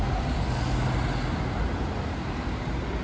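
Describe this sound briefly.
City street traffic.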